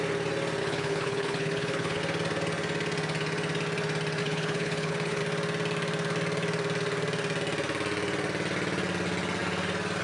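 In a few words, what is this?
motorcycle engine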